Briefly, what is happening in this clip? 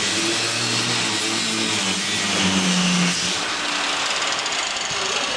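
Angle grinder grinding steel, a steady loud hiss of abrasive on metal over the motor's note.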